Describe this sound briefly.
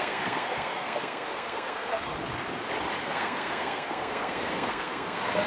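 Sea water rushing and splashing along the hull of a sailing yacht under way at about 7.5 knots, with wind.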